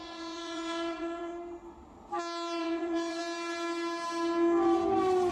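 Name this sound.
train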